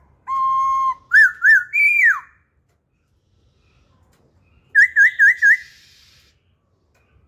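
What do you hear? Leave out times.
Caged black-throated laughingthrush singing.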